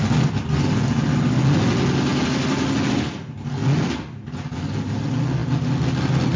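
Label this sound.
engine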